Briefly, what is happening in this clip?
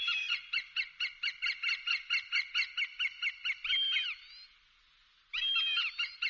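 Hawk calls on a bird-scaring recording.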